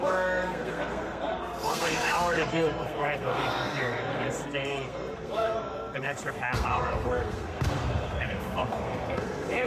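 Players' voices carrying in a large gym, with one sharp smack of a volleyball about eight seconds in.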